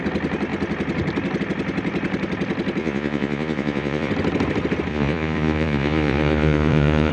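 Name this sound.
boat engine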